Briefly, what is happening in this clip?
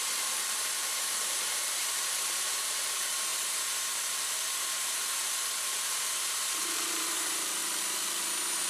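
Bosch electric drill running in a toolpost drill attachment, driving a 10 mm four-flute carbide end mill as it mills 316 stainless steel: a steady motor whine with cutting noise.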